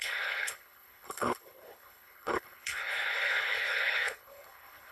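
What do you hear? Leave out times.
Four short bursts of radio static hiss on a CB radio and Palomar 225 amplifier setup, each switched on and off with a sharp click. A faint steady hum runs underneath.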